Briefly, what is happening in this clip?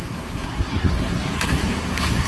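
Steady low rumble of a running vehicle engine, with a couple of faint clicks.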